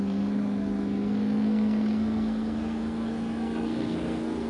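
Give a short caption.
Pulling truck's engine held at high revs under load on the pull.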